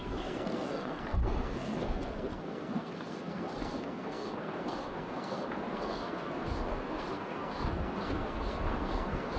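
Rushing water of a fast-flowing river running high and swollen, with gusts of wind thudding on the microphone. From about three and a half seconds in, a short high note repeats about three times a second over the water.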